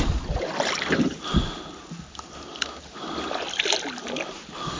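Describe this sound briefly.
Canoe paddling: paddle strokes swishing and gurgling through the water alongside the canoe, with a few sharp clicks.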